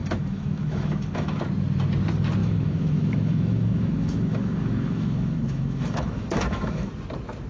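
Clattering and scraping as a small wheeled pressure washer is handled in a pickup bed, ending in one sharp, loud knock about six and a half seconds in as it is set down on the bed. A steady low engine hum, as from an idling vehicle, runs underneath.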